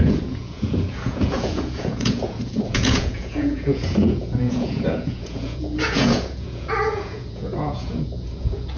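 A duct-taped cardboard box being handled on a table: scattered knocks and rustles, the sharpest about two and a half seconds in and again about five and a half seconds in, with faint voices underneath.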